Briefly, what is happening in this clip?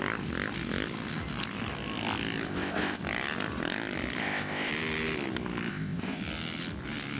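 Motocross dirt bike engines revving hard on the track, the pitch repeatedly rising and falling as the riders open and close the throttle through jumps and corners.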